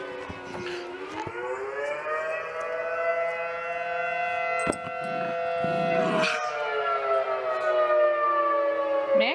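Outdoor tornado warning siren sounding in its routine monthly test: one long, steady wail rich in overtones, its pitch dipping about half a second in, then slowly rising and sinking again.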